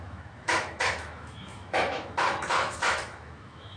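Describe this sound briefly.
A man speaking in quick, clipped syllables in short phrases with pauses between them, in a small room.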